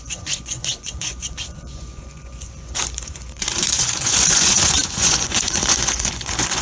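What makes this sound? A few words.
plastic bag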